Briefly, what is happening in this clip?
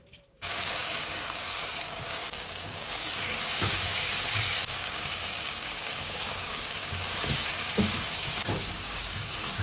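Tomato and green chilli being sliced against a curved boti blade: a scattered run of small sharp cuts and taps.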